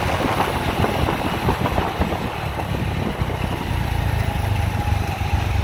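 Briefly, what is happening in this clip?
Motorbike running steadily under way.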